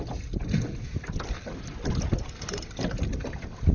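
Water lapping against the hull of a small boat, with irregular soft low thumps and a few faint clicks.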